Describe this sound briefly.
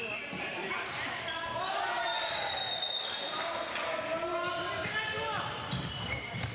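A handball bouncing on a hard sports-hall floor amid players' shouts, echoing in a large hall.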